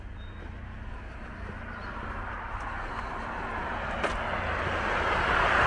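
A car driving up the road toward the listener, its road noise growing steadily louder until it is close near the end. A single sharp click about four seconds in.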